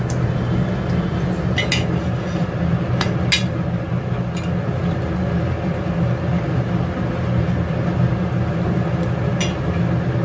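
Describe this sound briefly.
Metal spatula clicking and scraping against an iron tawa a handful of times while a parotta cooks.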